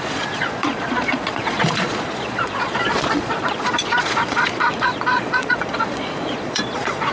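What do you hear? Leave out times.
Domestic chickens clucking.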